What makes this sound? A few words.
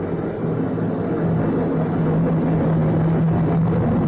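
car engine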